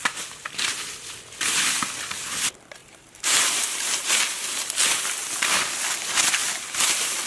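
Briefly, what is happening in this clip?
Dry fallen bamboo leaves crackling and rustling as they are trampled and handled.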